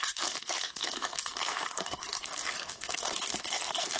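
A foil Pokémon booster pack wrapper crinkling and tearing as it is pulled open by hand, with many quick, irregular snaps.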